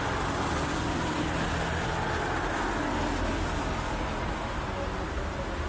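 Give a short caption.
Road traffic on a wet street.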